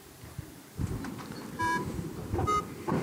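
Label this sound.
beep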